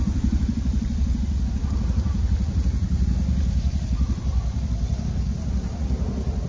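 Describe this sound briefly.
Helicopter heard outside.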